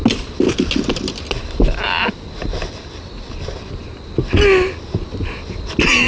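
Men laughing, with one drawn-out groan-like vocal sound about four and a half seconds in, over scattered clicks and knocks in the first two seconds and a low wind rumble on the microphone.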